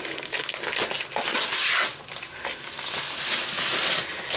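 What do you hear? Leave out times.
Packaging on a diamond painting kit's box crinkling and tearing as it is picked open by hand, in irregular crackles with a few sharper snaps.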